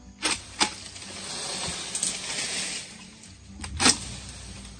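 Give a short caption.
Oil palm harvesting: a few sharp knocks and a swell of rustling, as fronds and fruit bunches are cut and fall.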